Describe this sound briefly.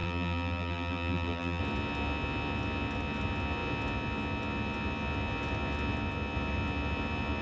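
Airbus A321's CFM56-5B turbofan engines at climb power, heard inside the cabin beside the left engine: a steady drone with many fixed tones stacked on it, the fan's buzzsaw sound.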